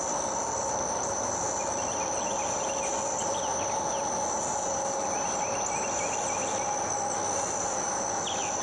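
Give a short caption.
Outdoor insect chorus, a continuous high-pitched pulsing drone like crickets.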